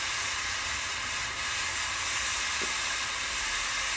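Triple-jet butane cigar lighter burning with a steady hiss.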